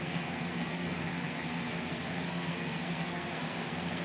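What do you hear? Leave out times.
Steady, unchanging machine hum with hiss: a low drone of several held tones, like a running fan or air-conditioning unit in a room.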